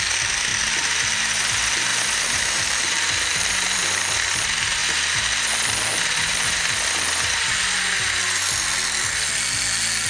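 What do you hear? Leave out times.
Electric drill with a twist bit boring into a steel angle clamped in a vise.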